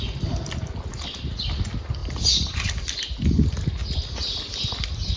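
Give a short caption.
Several kittens crunching and chewing dry cat kibble from plastic trays: a dense run of small irregular crunching clicks.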